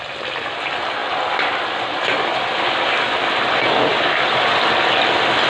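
Banana slices deep-frying in hot oil: a steady sizzle that grows slowly louder, with a few faint clicks as a metal slotted spoon stirs them.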